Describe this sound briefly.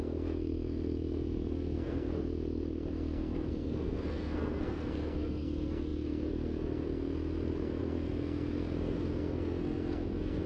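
Motorcycle engine running while riding.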